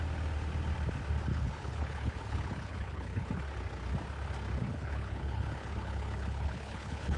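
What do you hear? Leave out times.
A vehicle driving along a road, heard from inside: a steady low engine and road drone with a few brief knocks from bumps in the road.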